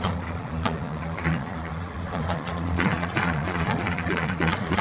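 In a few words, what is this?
hydraulic breaker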